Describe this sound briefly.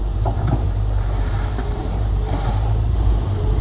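Volvo EW140D wheeled excavator's diesel engine running steadily with its hydraulics working while it digs a cable trench.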